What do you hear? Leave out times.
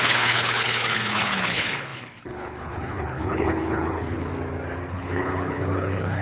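Supermarine Spitfire's piston V12 engine in a low flyby: the drone passes overhead, its pitch falling as it moves away and fades.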